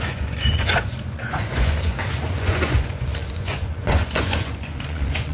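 Scattered light clicks and knocks of small hard objects being handled, the sharpest about three and a half seconds in, over a low rumble.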